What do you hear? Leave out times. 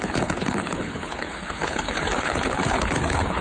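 Fireworks display with many shells and crackling effects bursting in quick succession: a dense stream of sharp cracks and pops over deep low booms.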